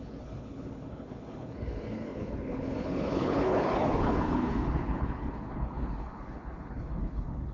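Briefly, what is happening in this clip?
Street traffic passing, heard from inside a parked car: a continuous low rumble with vehicles swelling past.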